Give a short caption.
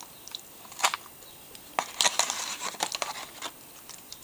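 Metal spoon scraping and clicking against a disposable aluminium foil baking tray, the foil crinkling, as roasted vegetables are moved on top of chicken pieces. Sharp clicks come at irregular intervals.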